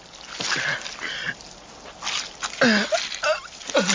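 A wounded man groaning and breathing hard in effort and pain as he tries to walk, with short wordless cries that bend up and down in pitch about three and four seconds in.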